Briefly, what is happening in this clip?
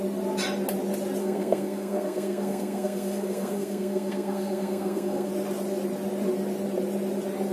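Steady electrical hum in a small room, a constant low tone with higher overtones, with faint soft scratches of a marker writing on a whiteboard.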